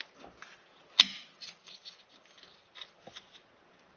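Light clicks and rattles of a plastic support clip being fitted onto steel fuel injection lines by hand, with one louder snap about a second in.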